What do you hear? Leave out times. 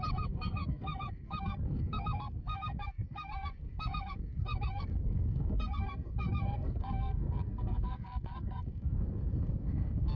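A flock of geese calling overhead.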